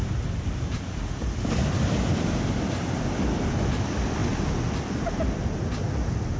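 Ocean surf breaking and washing up the beach, a steady rushing wash, with wind buffeting the microphone.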